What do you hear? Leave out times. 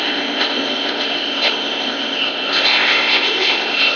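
Thameslink Class 700 electric multiple unit pulling away from the platform.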